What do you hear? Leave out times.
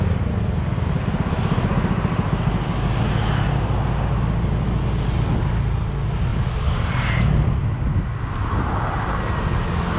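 Motorbike engine running steadily on the move, with road noise around it.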